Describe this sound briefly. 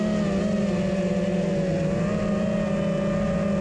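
FPV racing quadcopter's brushless motors and propellers whining steadily as it flies, the pitch wavering with the throttle.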